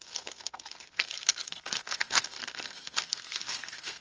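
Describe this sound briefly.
Plastic courier mailer bag being handled, crinkled and cut open with scissors: irregular crackling and rustling of the plastic, with a couple of brief pauses.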